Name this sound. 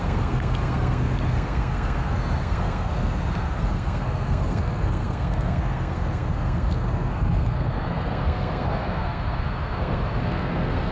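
truck engine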